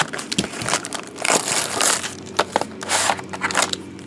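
Plastic and foil wrapping crinkling and crackling in quick irregular bursts, with light knocks of cardboard, as a sealed trading card box is unwrapped and opened.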